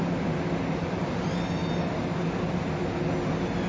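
Steady low hum of room background noise, with a faint cluster of high-pitched tones for about half a second near the middle.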